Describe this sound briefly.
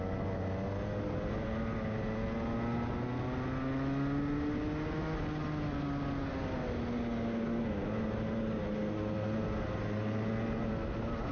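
Onboard sound of a Club100 racing kart's Rotax Max 125cc two-stroke engine at race pace, its pitch climbing on the straights and dropping off into the corners, several times over.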